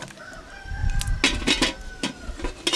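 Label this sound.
rooster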